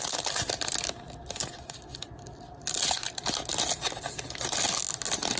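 Crinkling and rustling of a foil-wrapped Panini Classics football card pack and loose cards being handled: a short burst at the start, a quieter moment, then a louder run of crinkling from about two and a half seconds in as the wrapper is gripped.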